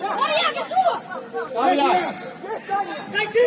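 Players' voices shouting and calling out to each other during play, several short overlapping calls, the loudest just before the end.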